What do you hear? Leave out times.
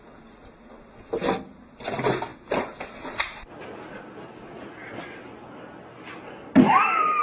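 A few short knocks and clicks over a steady hiss.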